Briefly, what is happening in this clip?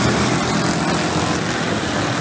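A pack of Bomber-class stock cars racing on a short oval track, their engines running together loud and steady, with revs rising and falling as the cars go by. Spectators' voices are mixed in.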